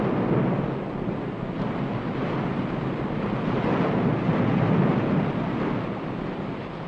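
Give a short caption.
A steady rushing noise, like surf or wind, that swells and ebbs.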